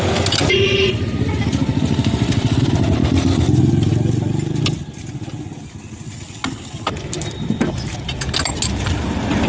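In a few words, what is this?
engine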